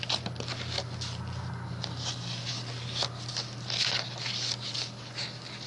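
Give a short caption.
Paper pages and embellishments of a handmade junk journal being handled and turned: scattered soft rustles, crinkles and light taps.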